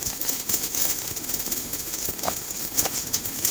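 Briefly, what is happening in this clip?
Footsteps and the small wheels of a shopping trolley rolling over a tarmac path, a steady stream of small irregular clicks and rattles.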